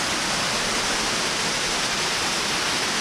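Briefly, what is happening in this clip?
Waterfall pouring over a rock ledge: a loud, steady rush of water heard from right at the lip of the falls.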